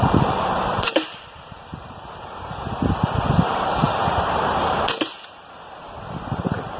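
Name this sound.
air rifle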